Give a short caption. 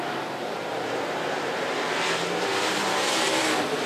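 Several dirt-track stock cars racing laps, their engines running hard together in an overlapping, rising and falling drone.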